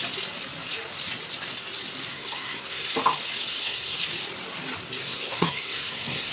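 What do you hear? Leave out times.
Egg gravy simmering in a nonstick pan: a steady hiss with scattered bubbles popping in the thick gravy.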